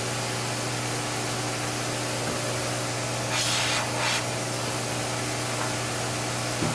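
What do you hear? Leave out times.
CO2 laser cutter switched on: a steady hum with hiss from its fans and air pump starts abruptly.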